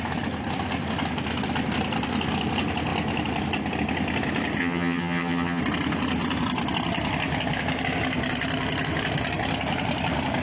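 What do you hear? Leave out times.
Drag race car engines running at a steady idle.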